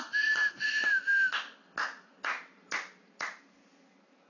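Hands clapping a steady beat, about two claps a second, stopping about three and a half seconds in. Over the first second and a half someone whistles a few short held notes on one pitch.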